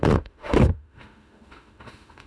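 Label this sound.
phone handling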